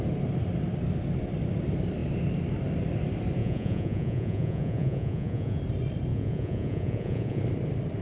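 Steady low rumble from riding a scooter through dense motorbike traffic, with wind noise on the microphone.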